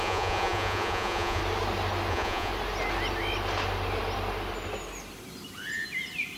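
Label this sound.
crossing bell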